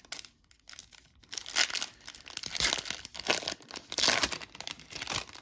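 Foil wrapper of an O-Pee-Chee Platinum hockey card pack being torn open and crinkled by hand: a run of sharp crackling rustles, sparse at first and loudest in the middle as the pack is pulled apart.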